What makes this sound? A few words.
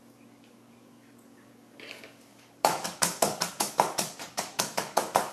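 clicking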